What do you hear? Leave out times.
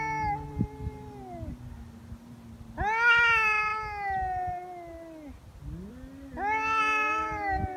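Two stray cats yowling at each other in a standoff: about five long, drawn-out threat yowls that rise and fall in pitch, at times two voices overlapping.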